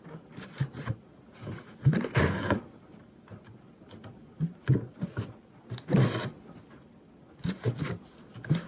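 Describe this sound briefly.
Needle and embroidery thread drawn through cotton fabric stretched tight in a wooden embroidery hoop.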